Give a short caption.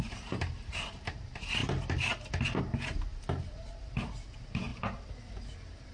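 A blue plate scraping and knocking against an aluminium saucepan as stiff cassava-and-sorghum dough (posho) is scooped and pressed into it: irregular scrapes and knocks.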